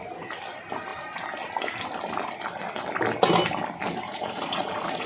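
Beef curry bubbling at a rolling boil in an aluminium pot, a steady crackly simmer of popping bubbles, with one brief louder burst about three and a half seconds in.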